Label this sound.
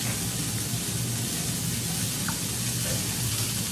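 frying pan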